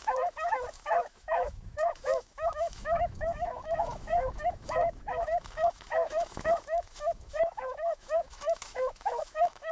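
Beagles giving tongue while trailing a rabbit: quick, overlapping chop barks, about three or four a second, that keep going steadily.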